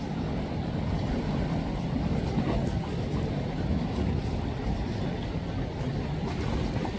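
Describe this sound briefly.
Motorboats passing on choppy water.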